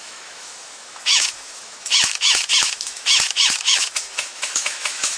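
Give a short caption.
Airsoft rifles firing quick strings of shots.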